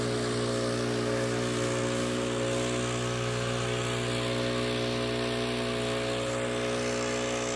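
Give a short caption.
Gas backpack leaf blower's two-stroke engine running steadily at high throttle, with the rush of its air blast.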